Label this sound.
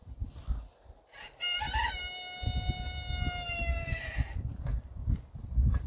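rooster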